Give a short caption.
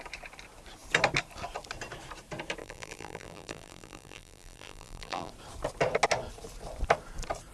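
Irregular metallic clicks, clinks and knocks of a mobile base kit's steel corner bracket and its bolts being handled, threaded in and tightened with a hand tool.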